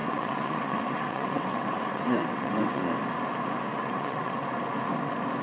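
PowerXL Vortex 10-quart air fryer oven running on its rotisserie setting, its convection fan making a steady whirring hum.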